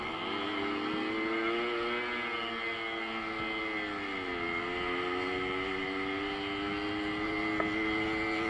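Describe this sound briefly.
Babetta moped's 50 cc two-stroke engine running under way, its pitch rising and falling several times as the throttle is opened and eased off, with a steady high whine running throughout.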